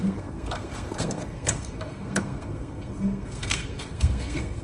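A few faint, sharp clicks and light handling noise from small network hardware, an SFP module and a fiber patch cable, being handled and fitted into a converter's slot.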